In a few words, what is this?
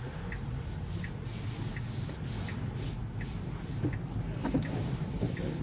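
turn signal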